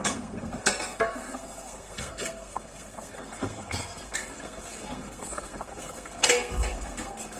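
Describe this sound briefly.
Steel plate lid and steel ladle clinking and scraping against a steel kadai, with a few sharp metal clanks.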